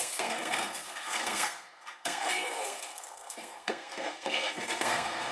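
Action-film gunfight soundtrack played back through home surround-sound speakers: an irregular string of sharp shots and impacts with metallic clatter and debris.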